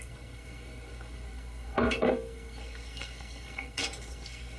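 Wire whisk striking and scraping a stainless steel pan while whisking gravy: two sharp metallic clinks about two seconds in with the pan ringing briefly, then a lighter knock near the end.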